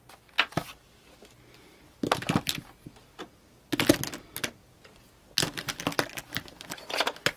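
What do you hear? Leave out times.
Plastic mascara tubes clicking and clattering against one another in bursts as handfuls are set down and lined up.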